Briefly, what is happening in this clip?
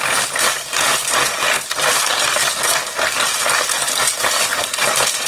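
Tyco Doctor Dreadful Ice Scream Machine being hand-cranked: its plastic crank mechanism turns the drum with a continuous clicking rattle as the ice cream mixture freezes onto the drum in layers.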